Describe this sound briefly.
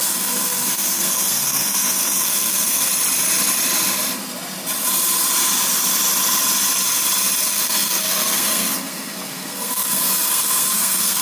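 Turning tool cutting inside a thin-walled wooden goblet on a running wood lathe: a steady hiss as long ribbon shavings peel off.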